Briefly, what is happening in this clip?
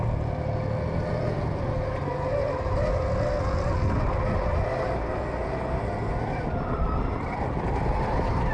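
Stark Varg electric dirt bike under way on a dirt trail: the electric motor's whine rises and falls with the throttle over a steady low rumble.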